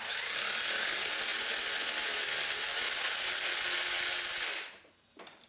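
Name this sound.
power tool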